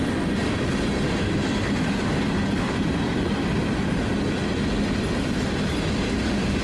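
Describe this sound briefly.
Freight train cars rolling steadily past on the rails: a long mixed string of covered hoppers, boxcars and tank cars.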